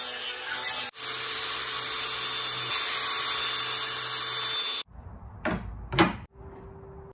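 DeWalt cordless angle grinder cutting steel plate, a steady grinding for about five seconds with a short break a little over half a second in, then it cuts off suddenly. A couple of quieter knocks follow as the steel piece is handled.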